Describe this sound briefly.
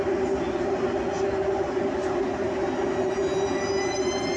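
Czech Railways class 471 CityElefant double-deck electric unit starting to pull away. Over a steady hum.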